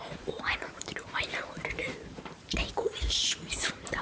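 A child whispering close to the microphone.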